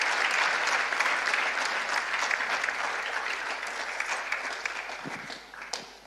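Congregation applauding: a dense round of clapping that gradually fades and dies out near the end.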